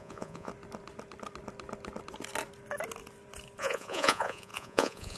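Small clicks and scrapes of two-part epoxy being pumped from a dispenser into a plastic mixing cup and stirred with a wooden stick, over a faint steady hum.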